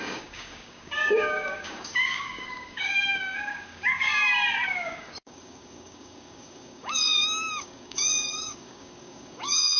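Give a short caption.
Cats meowing in three short clips: first several overlapping meows.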